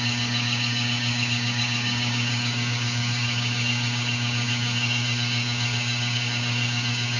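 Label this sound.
mains hum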